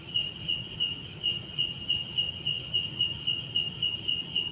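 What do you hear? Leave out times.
Insects calling at night.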